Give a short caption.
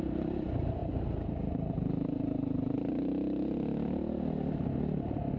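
Honda CRF450R dirt bike's single-cylinder four-stroke engine running under load on a trail ride, its revs rising and falling over and over with the throttle.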